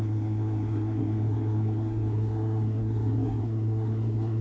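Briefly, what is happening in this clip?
Toyota Soarer's turbocharged 2JZ straight-six engine running under way at moderate revs, its pitch falling and climbing gradually with the throttle.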